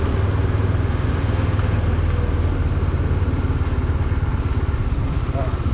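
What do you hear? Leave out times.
Bajaj Dominar 400's single-cylinder engine running steadily while the motorcycle is ridden.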